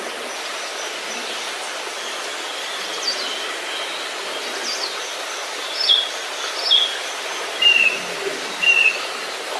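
Forest stream running steadily over rocks, with a bird giving short high calls, about one a second from about six seconds in, each sliding down in pitch.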